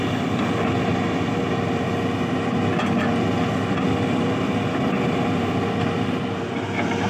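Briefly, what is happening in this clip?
Tata Hitachi Zaxis 210LCH excavator's diesel engine running steadily under digging work, with a steady whine over the engine hum.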